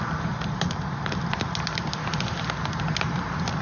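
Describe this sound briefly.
An open fire crackling, with irregular sharp pops over a low steady rumble of the burning.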